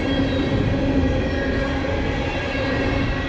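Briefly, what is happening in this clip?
Freight train gondola cars rolling past close by: a continuous rumble of steel wheels on rail, with steady squealing tones from the wheels running through it.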